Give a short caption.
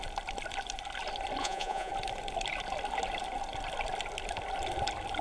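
Underwater sound picked up by a camera held just below the surface over a coral reef: muffled water noise with many scattered sharp clicks and a steady mid-pitched tone.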